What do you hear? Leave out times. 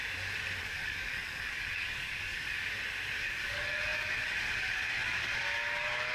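Triumph Herald 1200's 1147 cc four-cylinder engine running as the car drives, heard from inside the cabin along with road and wind noise. The engine note rises a couple of times as it pulls.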